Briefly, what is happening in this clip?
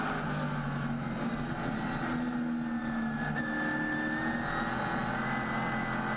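NASCAR Sportsman race car's V8 engine heard from inside the cockpit at race pace.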